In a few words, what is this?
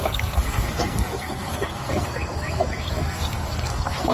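water lapping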